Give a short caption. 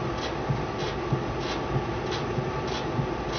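DeMarini bat being turned by hand between the rollers of a bat-rolling machine during a heat roll.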